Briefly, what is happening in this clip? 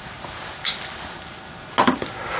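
Sharp EL-531TG scientific calculator's plastic case knocking on a desktop as it is turned over and handled.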